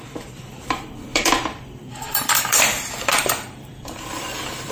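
A few short clatters and knocks of kitchen utensils and cookware being handled, over a faint steady hum.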